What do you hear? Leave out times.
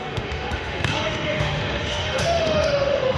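Volleyballs being struck and bouncing off a hardwood gym floor: irregular sharp slaps and thuds echoing around a large gym, over a steady chatter of players' voices.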